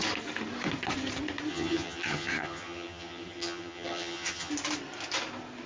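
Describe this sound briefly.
Metal spoon and chopsticks clicking and scraping against a plastic bowl as raw chicken drumsticks are stirred in seasoned flour.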